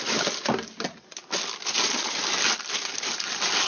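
Cardboard box and plastic wrapping rustling and crinkling as an LED floodlight is unpacked by hand, with small scattered clicks.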